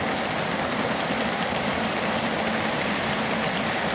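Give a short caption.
Märklin H0 class 44 model steam locomotive on metal M track hauling a long train of 29 ballast-loaded OOtz 50 hopper wagons.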